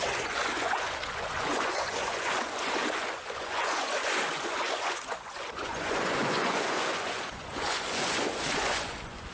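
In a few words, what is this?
water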